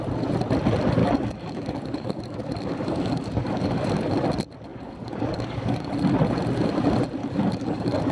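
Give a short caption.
Wind rushing over the camera microphone, with tyre and road noise from a bicycle riding at about 20 mph, rising and falling in level with a few sudden dips.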